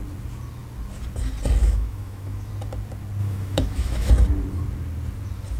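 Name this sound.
cross-stitch needle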